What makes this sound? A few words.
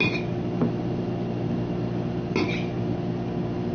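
cutlery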